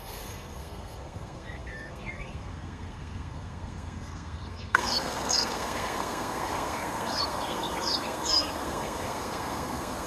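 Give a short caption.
Outdoor pond ambience with a steady low rumble and small birds calling in short, high, repeated chirps.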